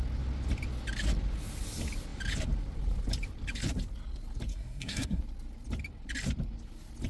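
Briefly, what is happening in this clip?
Inside a car driving slowly on a wet, flooded road: a steady low rumble of engine and tyres on wet pavement, with rain hitting the windshield and roof in sharp, irregular ticks.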